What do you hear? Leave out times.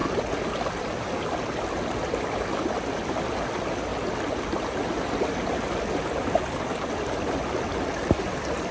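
Mountain stream running and gurgling in a steady rush, with a few brief louder splashes.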